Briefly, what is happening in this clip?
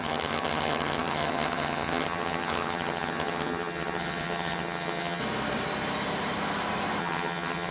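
Mercedes 208 D van's diesel engine running in traffic, heard from inside the cab.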